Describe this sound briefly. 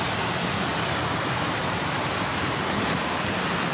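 Waterfall.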